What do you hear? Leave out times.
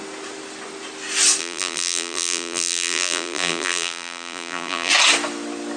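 Wooden pedalboard parts, ash slats and a mahogany frame, handled on a rubber mat.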